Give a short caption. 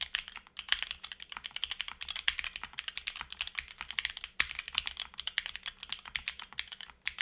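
Steady, fast typing on a Cycle7 gasket-mounted mechanical keyboard with lubed Cherry MX Brown tactile switches, an aluminium plate, foam dampening and PBT keycaps: a dense, unbroken stream of keystrokes.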